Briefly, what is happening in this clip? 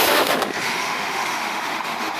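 Steady road and tyre noise of a car driving at freeway speed, heard from inside the cabin.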